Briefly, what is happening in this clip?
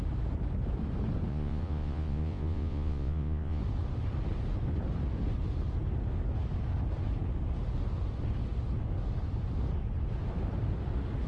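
Wind rushing over the microphone of a GoPro on a moving car: a loud, steady, even rush, heaviest in the low end, with no letup.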